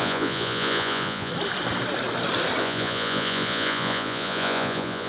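A dog digging in damp beach sand, its front paws scraping rapidly and flinging sand, with small waves washing onto the shore close by.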